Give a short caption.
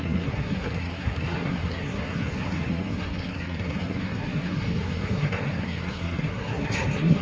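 Diesel engines running steadily.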